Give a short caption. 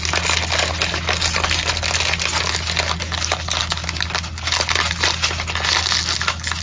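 Continuous close rustling and crinkling, like something rubbing over the microphone, with small irregular peaks over a steady low hum.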